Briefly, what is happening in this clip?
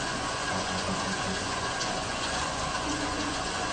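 A steady faint hiss with soft, long-held low cello notes.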